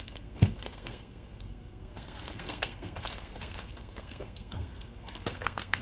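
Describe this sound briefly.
Clear plastic jewelry bag crinkling faintly as it is handled.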